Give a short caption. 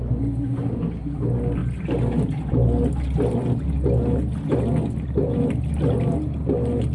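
Top-load washing machines agitating a load of towels in water. First a Brastemp Vantage basket turns with a steady motor hum and sloshing.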